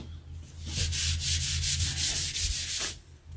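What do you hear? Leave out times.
Disinfecting wipe rubbing back and forth over a chalk transfer screen, scrubbing off white chalk paste.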